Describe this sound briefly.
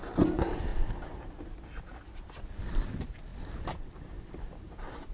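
Tarot cards being drawn out of upright decks standing in a box: irregular scraping and rubbing of card against card, with a few short clicks.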